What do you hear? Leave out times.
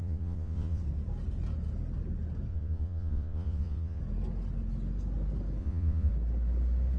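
An Isuzu Elf minibus driving along a rough village road, heard from its roof.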